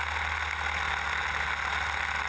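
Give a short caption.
Desert Aircraft DA-150 twin-cylinder two-stroke petrol engine of a large-scale model aerobatic plane, heard close-up from on board in flight.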